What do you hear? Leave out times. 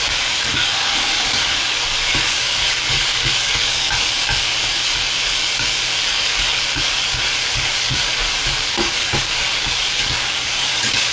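Ground Italian sausage frying in a skillet with a steady sizzle, a spatula scraping and clicking against the pan now and then as it is stirred.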